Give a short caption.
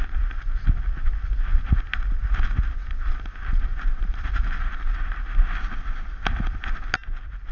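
Handling noise from a GoPro Hero3 Black in its housing strapped to a Weimaraner moving through snow and grass: a steady low rumble with a rushing hiss and many sharp clicks and knocks.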